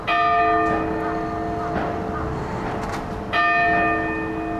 Chome Kita 1 Jōnishi, Chūō-ku, Sapporo-shi, Hokkaidō, Japan - Sapporo Clock Tower strikes 12...
This US-style clock tower was installed in 1878; Sapporo was a city built with the help of the American government and this is the oldest building there.